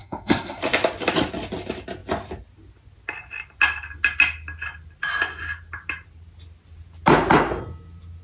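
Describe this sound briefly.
A small metal measuring cup scraping through flour and clinking against a glass measuring cup as flour is scooped and poured.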